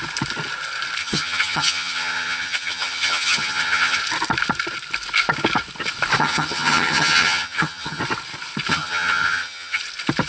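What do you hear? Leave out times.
Mountain bike descending a rough dirt and rock trail, picked up by a camera mounted on the bike: a steady rush of tyre and trail noise, with the chain and frame rattling and many sharp clunks as the wheels hit rocks and roots.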